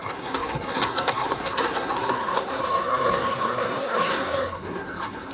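Narrow-gauge steam locomotive running with its train, wheels clicking over the rail joints, and its steam whistle sounding one steady note for a couple of seconds from about two seconds in.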